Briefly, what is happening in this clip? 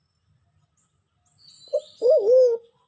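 Sulawesi black pigeon (white-faced cuckoo-dove, Turacoena manadensis) calling.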